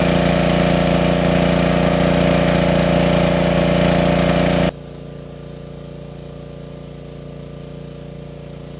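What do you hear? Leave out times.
Small engine-driven water pump running steadily.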